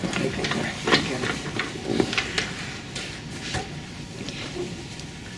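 Scattered soft clicks and rustling of movement around a treatment table: a rolling stool being pulled up and sat on, and a patient's arm and clothing being handled.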